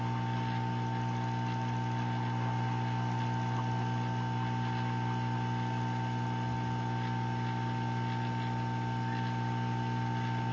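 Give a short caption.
Hot air rework station running, its blower giving a steady hum with a higher whine, as it reflows the solder on a tiny surface-mount diode.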